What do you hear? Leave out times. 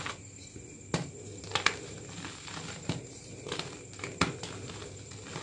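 Plain gym chalk blocks crushed and crumbled by hand: dry crunching and crumbling, with several sharp snaps as pieces break.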